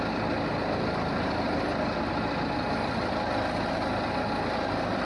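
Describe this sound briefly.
Ingersoll-Rand telehandler's engine running.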